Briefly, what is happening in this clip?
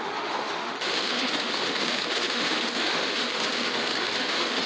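Heavy rain mixed with hail pelting a car's roof and windshield, heard from inside the cabin as a dense patter of hits.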